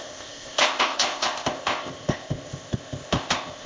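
Steel spatulas chopping dragon fruit into cream base on a steel rolled-ice-cream cold plate, with sharp metal-on-metal clacks. A quick run of about five comes about a second in, and two more come near the end.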